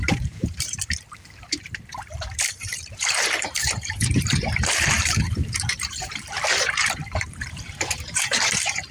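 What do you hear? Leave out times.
Water sloshing and trickling against the side of a small wooden outrigger boat, with dripping from a wet nylon longline being hauled in by hand. Irregular sharp knocks come through it.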